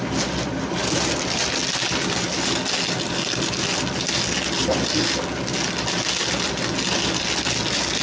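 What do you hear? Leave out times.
Thin plastic courier mailer bag crinkling and rustling continuously as it is handled and pulled open by hand.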